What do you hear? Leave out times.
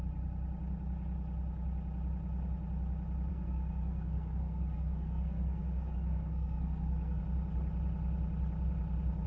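Farm tractor engine running steadily, heard from inside a cab.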